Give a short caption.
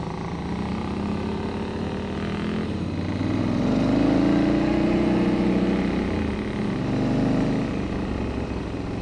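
Motorcycle engine running while riding on a gravel track, its revs rising and falling.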